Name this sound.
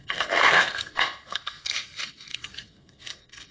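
knife sheath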